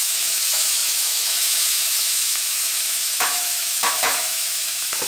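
Bone-in pork chops searing in oil in a stainless steel pan: a loud, steady sizzle. About three seconds in, metal tongs clink against the pan a few times, each clink leaving a short ring.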